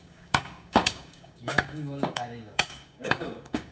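A butcher's chopper cutting a goat leg through meat and bone on a wooden chopping block: about six sharp, separate blows at an uneven pace. A voice is heard briefly in the middle.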